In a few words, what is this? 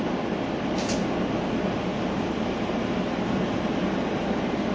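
diesel locomotive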